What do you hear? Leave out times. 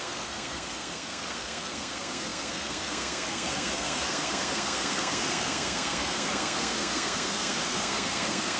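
Waterfall: a steady rush of falling water.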